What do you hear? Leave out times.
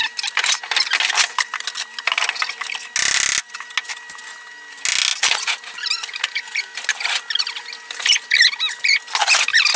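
Handling noise from work at a wooden cabinet: a busy run of clicks, scrapes and rustles, with a faint steady hum underneath.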